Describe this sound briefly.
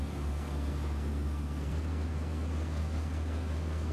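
Chris Craft 360 Commander cabin cruiser underway at speed: a steady low engine drone with the rush of water from the wake and wind on the microphone.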